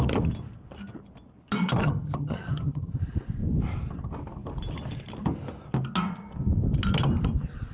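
Wind buffeting the microphone high up on a steel tower, with climbing hardware clinking against the steel. A few louder clinks stand out, the sharpest about one and a half seconds in after a brief lull in the wind.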